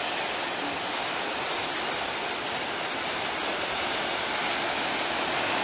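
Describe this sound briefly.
Freight train of autorack cars rolling past, steel wheels on the rails making a steady rolling noise.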